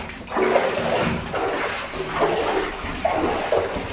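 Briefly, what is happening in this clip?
Footsteps wading through shallow water in rubber waders: irregular splashing and sloshing with each step.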